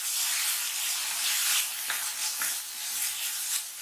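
Sliced onions and green chillies sizzling in a non-stick pan, stirred with a wooden spatula that makes repeated scraping strokes through the hiss of the frying.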